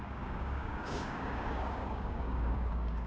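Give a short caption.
A car passing by on the street.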